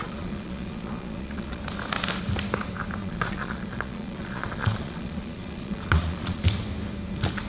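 Bare feet stepping, landing and scuffing on a stage dance floor: scattered soft thumps and brushes, busier from about one and a half seconds in. A steady low hum runs underneath.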